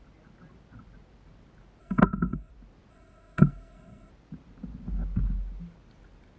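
Gear clattering and knocking against the plastic hull of a Wilderness Systems Tarpon 120 sit-on-top kayak as a rod and gaff are handled. There is a short clatter about two seconds in, a single sharp knock a second and a half later, and a low rumbling thud near five seconds.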